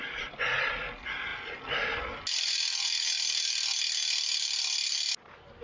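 Road bike's rear freehub ratchet buzzing steadily while the wheel coasts. It starts suddenly after a couple of seconds of fainter riding noise, runs loud for about three seconds, and cuts off suddenly.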